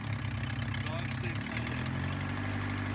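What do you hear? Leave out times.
A 1984 Dodge Daytona Turbo Z's turbocharged 2.2-litre four-cylinder engine idling steadily.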